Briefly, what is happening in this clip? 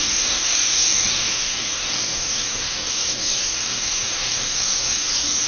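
Plasma cutter arc hissing steadily as a CNC torch cuts 22-gauge sheet steel; an Everlast PowerPlasma 50S running at its lowest setting of 19 amps. The hiss is high and even, with no pauses.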